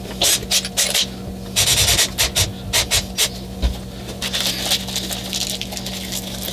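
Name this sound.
cordless drill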